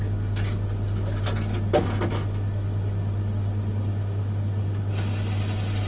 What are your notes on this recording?
Mikrofon innen / microphone inside, (Zoom H2, builtin mics, 120°)